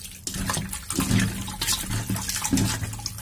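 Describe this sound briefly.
Raw chicken pieces washed by hand in a stainless steel bowl at a sink: water splashing and sloshing.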